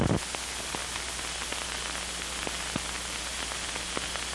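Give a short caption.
Steady hiss of an old videotape transfer.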